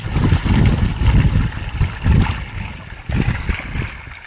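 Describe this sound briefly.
Water running and trickling through a shallow mud channel.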